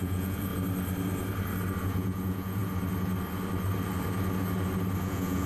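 Ultrasonic cleaning tank running with its water circulating: a steady buzzing hum with a high hiss over it, from the ultrasonic transducers driving the stainless steel bath and the liquid circulation pump.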